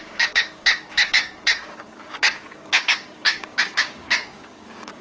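Male cockatiel giving a quick run of about fourteen short, sharp chirps, a few a second, stopping about four seconds in.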